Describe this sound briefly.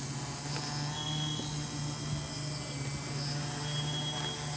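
OFM 650 V4 (Xaircraft X650 V4) quadcopter's four brushless motors and propellers running with a steady hum as it flies low.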